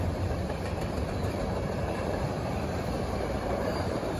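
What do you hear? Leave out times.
Norfolk Southern freight train passing on the rails.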